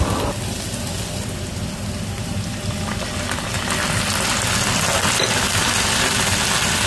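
Browned onions frying in hot oil in a pan, a steady sizzle that grows louder about halfway through as the ground masala paste goes in, with a couple of light spatula knocks.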